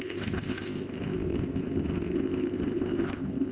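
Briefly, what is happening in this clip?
Mercury outboard motor running steadily at speed on a rigid inflatable boat pounding through rough sea, with the hull slapping on the waves, several loud rushes of spray, and wind buffeting the microphone.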